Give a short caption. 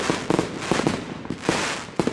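Fireworks display firing a rapid series of sharp bangs as shots launch and burst overhead.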